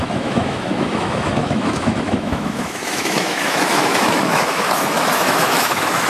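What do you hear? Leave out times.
Two pulk sleds hitched in tandem, dragged over snow with a steady scraping hiss while the person hauling them walks uphill, footsteps crunching in the snow.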